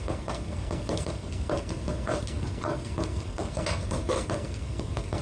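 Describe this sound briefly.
Fingers tapping and fretting on the neck of an electric bass guitar that has no strings, giving a stream of dry, irregular clicks and taps instead of notes.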